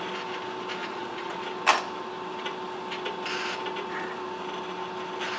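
Steady mechanical hum with two constant tones, and one sharp click about one and a half seconds in.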